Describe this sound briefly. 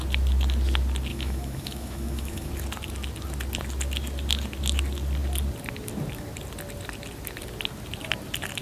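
A kitten chewing and biting boiled fish: a run of irregular, rapid chewing clicks.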